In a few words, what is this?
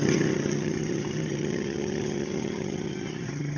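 motorcycle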